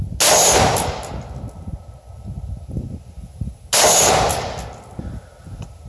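Two rifle shots about three and a half seconds apart, each a sharp crack with a ringing tail of about a second: an AR-15-style rifle firing Wolf 55-grain FMJ .223 ammunition. Wind rumbles on the microphone between the shots.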